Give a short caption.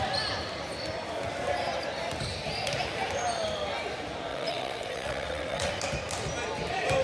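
A basketball bouncing on a gym's wooden floor, with spectators' voices and chatter in an echoing hall.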